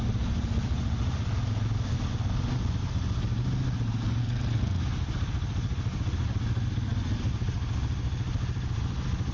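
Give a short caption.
Suzuki KingQuad ATV engines running at idle and low speed, a steady, loud low rumble with no revving.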